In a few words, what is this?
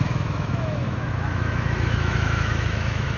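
traffic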